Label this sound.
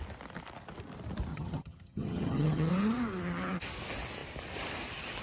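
tent rustling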